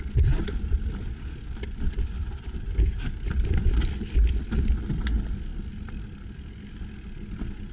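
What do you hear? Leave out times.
Mountain bike ridden over a rocky trail, heard from a camera on the bike or rider: an uneven low rumble of wind buffeting the microphone and tyres rolling over rock, with many sharp clicks and rattles from the bike as it jolts over the stones.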